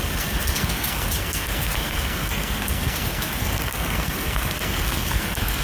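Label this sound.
rain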